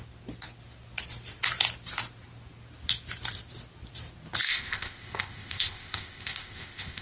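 Square of origami paper being folded and creased by hand: faint, short crinkles and rustles at irregular intervals as a flap is folded down and pressed flat.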